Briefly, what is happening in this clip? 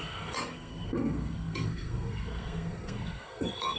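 Steel ladle clinking against a glass serving bowl and metal plates as curry is served onto rice.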